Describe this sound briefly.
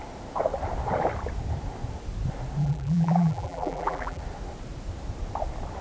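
Footsteps squelching and sloshing through a waterlogged bog: a few irregular, uneven steps over a low rumble.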